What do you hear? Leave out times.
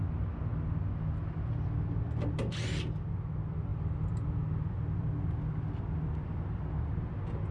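Steady low drone of running rooftop HVAC equipment, with a few short clicks and rattles from parts being handled.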